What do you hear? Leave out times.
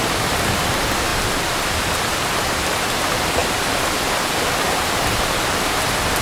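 Steady rain falling, a constant hiss of drops.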